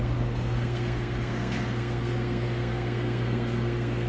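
Steady mechanical hum, like a fan or ventilation unit running: a constant low drone with a steady higher tone over it, and a few faint light ticks.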